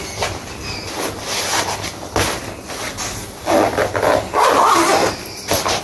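A zipper on a soft black case is pulled open in two quick runs about four and five seconds in. A single sharp knock comes a little before halfway.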